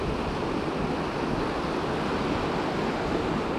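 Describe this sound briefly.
Ocean surf breaking and washing up a sandy beach, a steady rushing wash with wind buffeting the microphone.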